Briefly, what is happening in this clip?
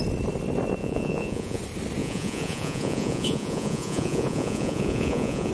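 Steady rumble and road noise of a moving vehicle, with wind on the microphone.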